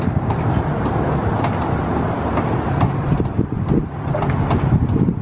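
Wind buffeting the microphone outdoors, a loud, irregular low rumble with no speech.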